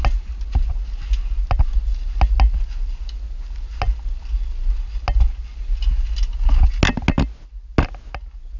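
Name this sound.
climbing knocks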